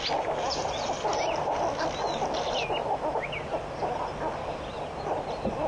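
A large flock of birds calling together: a dense, continuous babble with many short, sharp high chirps scattered through it.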